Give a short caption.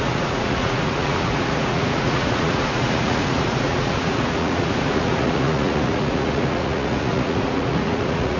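Heavy Pacific Ocean surf breaking over rocky shore, a steady unbroken rush of white water.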